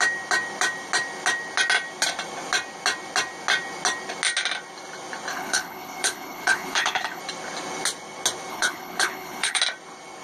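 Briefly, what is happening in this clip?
Hand hammer peening down the quarter-inch rivet at the joint of a pair of forged tongs on the anvil.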